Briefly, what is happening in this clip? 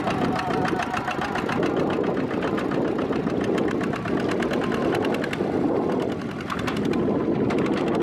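Kubota two-wheel walking tractor's single-cylinder diesel engine chugging steadily with an even firing beat, working under load as it pulls a trailer through deep mud.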